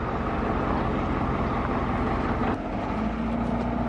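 Forklift engine running steadily while it holds up the end of a sailboat mast, with a low hum that grows a little stronger about three seconds in.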